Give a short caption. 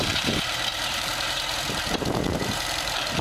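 Massey Ferguson 35 tractor engine running steadily while the tractor drags a dozer blade through gravel to level it, with occasional knocks.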